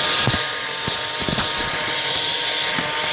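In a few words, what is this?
motor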